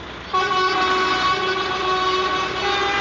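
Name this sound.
truck horn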